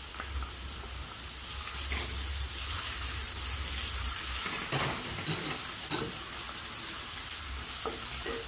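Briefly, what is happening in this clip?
Chopped ginger and green chillies sizzling in hot oil in a kadai, stirred with a wooden spatula that clicks and scrapes against the pan now and then.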